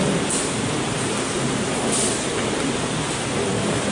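Steady hiss of a large hall's background noise, with brief faint higher hisses about half a second and two seconds in.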